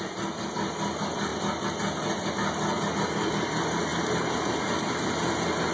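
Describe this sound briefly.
Volvo 245 engine idling steadily while being run on Seafoam engine cleaner, still running rather than stalling on the cleaner.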